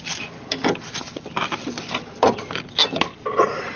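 Hand tools clinking and scraping against the metal brake line retaining clip on a car's front strut, in a few scraping strokes and then several sharp metallic clicks about two and a half to three and a half seconds in.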